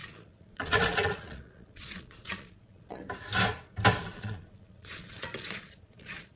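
Kitchen tongs with silicone tips picking crisp air-fried fries out of the airfryer basket and dropping them onto a plate: irregular light clatters and taps, the loudest about a second in and again around four seconds in.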